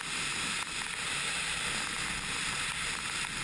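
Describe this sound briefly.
Cessna 150's four-cylinder Continental O-200 engine and propeller running steadily, heard from outside the cabin with heavy wind buffeting on the microphone.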